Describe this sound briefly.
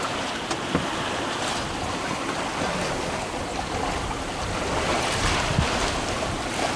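Sea rushing along the hull of a sailboat under way, with wind over the deck, a steady wash of water and wind noise. A few short knocks sound through it.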